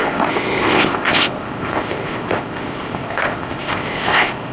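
Pages of old paper service manuals flipped and riffled by hand: a series of brief, faint paper swishes and rustles.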